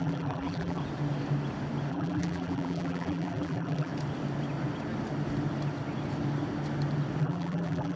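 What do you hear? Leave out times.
Diesel engine of a standing train idling with a steady low hum, over the mixed noise of a crowd of passengers on the platform.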